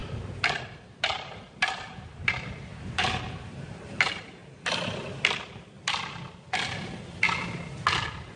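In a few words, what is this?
fighting sticks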